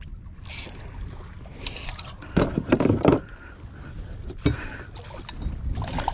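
Water sloshing against a fishing kayak's hull and wind buffeting the microphone while a hooked tailor is reeled in, with a louder burst about two and a half seconds in. Near the end the tailor splashes at the surface beside the kayak.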